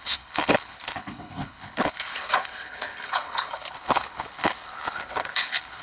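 Scattered light clicks and taps of a hand handling the equipment, then one sharp click about five and a half seconds in as the CRT monitor's power switch is pressed.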